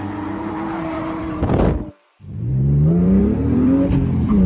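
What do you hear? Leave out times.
Nissan 180SX drift car's engine revving up and dropping back again and again as it drifts, with tyres squealing.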